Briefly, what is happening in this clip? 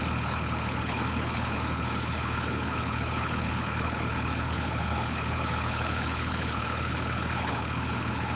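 Farmtrac 60 tractor's three-cylinder diesel engine running steadily while the tractor drives through a field, heard from the driver's seat.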